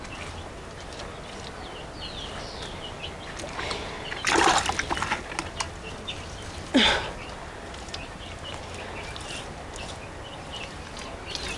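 Bare hands working wet mud plaster and water on a mud stove: quiet wet smearing and trickling, with two louder wet splashes about four and a half seconds in and again two and a half seconds later.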